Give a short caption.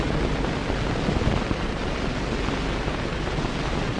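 Steady hiss of an old film soundtrack, with a few faint clicks.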